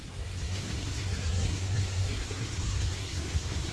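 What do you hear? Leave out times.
Steady rush of flowing creek water, with a low steady rumble underneath.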